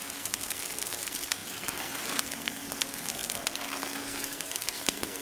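Cellulose insulation being blown through a dense-pack fill tube into a wall cavity: a steady crackling hiss with many small ticks as the fibres rush through the hose. A faint steady hum joins a little over two seconds in.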